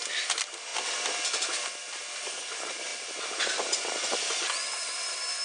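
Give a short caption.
Workshop noise of sheet-metal welding and fabrication: a dense, uneven run of crackling, clicking and scraping.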